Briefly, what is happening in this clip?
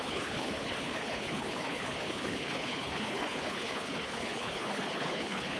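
Water rushing steadily through a culvert pipe as a beaver dam is pulled apart to drain the flood, heard from inside the pipe.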